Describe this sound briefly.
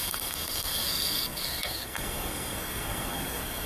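Steady high-pitched insect drone of a summer forest.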